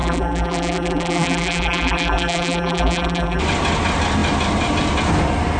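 Safety buckle assembly machine running: a steady low machine hum, joined about a second in by a rapid, finely ticking mechanical whir.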